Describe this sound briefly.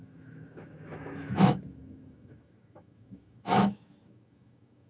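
Stacked wooden segment rings being handled and turned into line.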